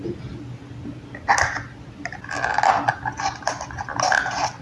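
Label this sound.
cardboard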